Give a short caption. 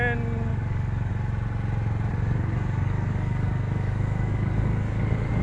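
Engine and road noise from a moving vehicle.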